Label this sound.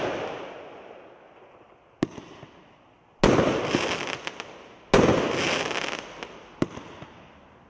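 fireworks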